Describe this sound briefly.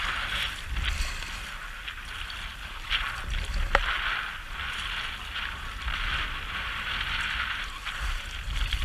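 Gusty wind buffeting the action-camera microphone, over choppy lake water splashing and lapping against an inflatable kayak as it is paddled.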